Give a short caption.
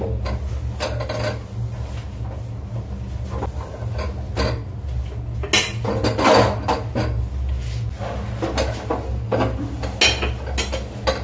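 A cloth wiping a stainless-steel gas stove top, with scattered clicks, knocks and clinks of hand, cloth and burner parts against the metal.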